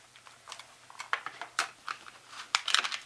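Clear plastic clamshell package being pried open by hand: a run of sharp plastic clicks and crackles, sparse at first and coming thicker in the second half.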